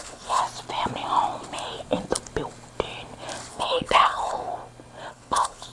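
A woman whispering close to a clip-on microphone, in short broken phrases with a few sharp clicks between them.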